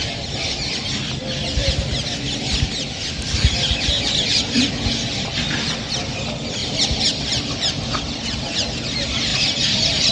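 A flock of birds chattering and chirping in quick, high calls that overlap without a break.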